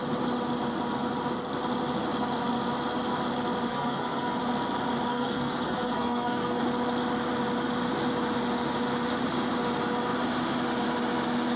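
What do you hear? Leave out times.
Self-propelled forage harvester chopping maize, with a tractor and silage trailer running alongside it: a steady machine drone with a constant hum, growing slightly louder as they draw closer.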